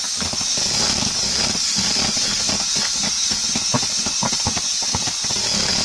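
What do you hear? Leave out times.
Power drill with a mixing paddle running steadily as it churns fishing groundbait in a plastic bucket, with a continuous high motor whine and irregular scraping and knocking as the paddle stirs the crumbly mix and hits the bucket.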